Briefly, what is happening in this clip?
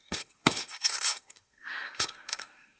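Hard polystyrene foam packaging scraping and squeaking as a soldering iron and its copper tip are handled and pressed into the foam tray.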